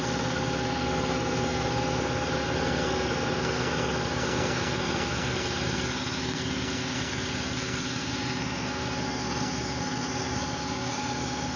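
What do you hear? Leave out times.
Industrial machinery running steadily: a constant mechanical drone made of several held tones over a fast, fine rattle.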